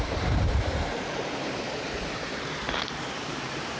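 Shallow rocky stream rushing steadily over stones, a continuous hiss of flowing water. A low rumble comes about half a second in, and a quick cluster of clicks about three seconds in.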